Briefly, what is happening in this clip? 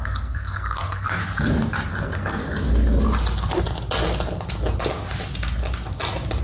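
Himalayan marmot gnawing and chewing a raw carrot: a rapid, irregular run of crisp crunches and clicks as its teeth grind through the carrot.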